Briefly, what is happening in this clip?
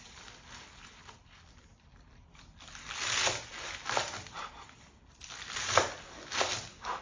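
Kitchen utensils working in a dish.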